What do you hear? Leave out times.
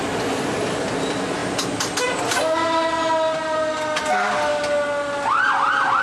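Fire truck siren heard from inside the cab.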